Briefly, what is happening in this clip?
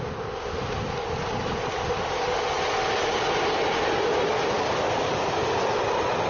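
SNCF BB 63500 diesel locomotive and its train of tank wagons passing close by, with a steady hum over the rolling rail noise.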